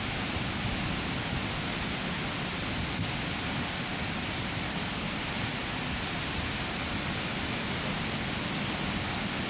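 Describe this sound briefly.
Steady outdoor background hiss with a thin, very high continuous trill over it that breaks off briefly a few times, and faint ticks just above it.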